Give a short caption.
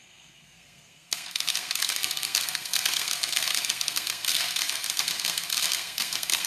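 Ground fountain firework hissing.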